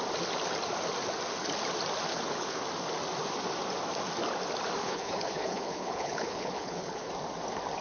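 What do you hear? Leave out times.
Shallow rocky stream babbling over stones and small rapids, a steady rush of running water.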